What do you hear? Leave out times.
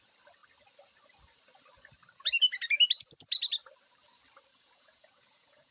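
Sikatan rimba dada coklat (a jungle flycatcher, 'SRDC') singing in bursts: rapid chattering trills and gliding whistled phrases, with single sharp chips in between.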